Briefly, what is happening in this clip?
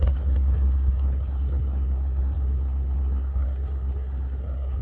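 Low, steady rumble of a Class 73 electro-diesel locomotive moving a test train slowly out of the yard.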